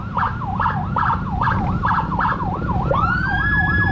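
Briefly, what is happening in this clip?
Emergency sirens in slow traffic.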